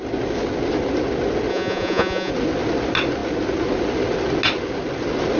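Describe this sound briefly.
Rolling pin working dough on a wooden board.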